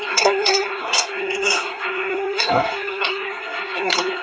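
Close-miked chewing of instant noodles: a run of sharp wet mouth clicks, with light clinks of a metal fork in a glass bowl, over a steady hum.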